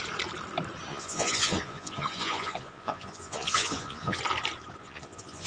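Water splashing and lapping irregularly around a small wooden rowboat out on a lake.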